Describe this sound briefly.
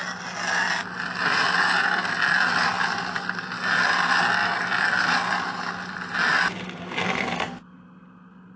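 Backhoe loader engine running steadily.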